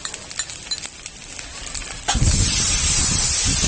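Onion-and-spice masala frying quietly in oil in an aluminium wok, with a few light spatula clicks. A little over two seconds in, water hits the hot masala and it sizzles loudly with a steady hiss.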